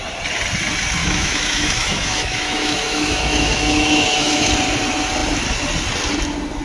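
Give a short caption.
London Northwestern Railway Class 350 Desiro electric multiple unit moving at the platform.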